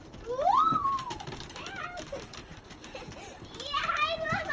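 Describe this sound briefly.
A young child squealing and vocalizing without words in excited play.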